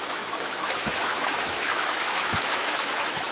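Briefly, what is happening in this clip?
Ice floes drifting on a river in the spring breakup: a steady hiss of many floes brushing and jostling together in the current, with scattered faint clicks and knocks.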